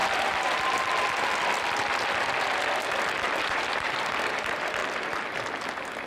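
Audience applauding, the clapping slowly dying down.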